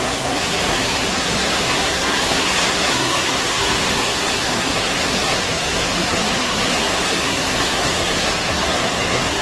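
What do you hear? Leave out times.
Waterfall pouring into a rock plunge pool.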